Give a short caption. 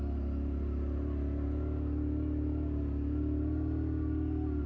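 An off-road vehicle's engine running while being driven, its revs rising and falling with the throttle.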